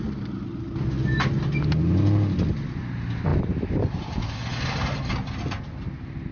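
A vehicle engine running, its pitch rising about a second in, with a few sharp knocks about three to four seconds in.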